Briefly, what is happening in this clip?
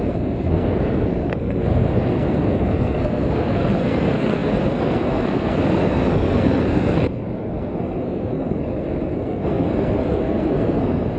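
Wind rushing over the microphone of a camera mounted on a hang glider's wing in flight.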